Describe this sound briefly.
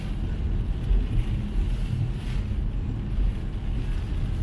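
Steady low rumble of a car driving in heavy rain, heard from inside the cabin: tyre and road noise on wet pavement, with a hiss of rain on the car.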